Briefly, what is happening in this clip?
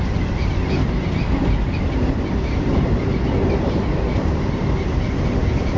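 Keikyu New 1000 series electric train running, heard from inside the car: dense wheel-on-rail running noise with some clickety-clack.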